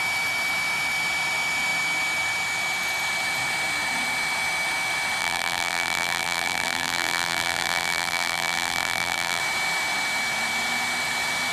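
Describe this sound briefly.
Spindle of a mini CNC engraving machine running at high speed, a steady high-pitched whine over a hiss, as its 0.5 mm endmill mills a copper sheet.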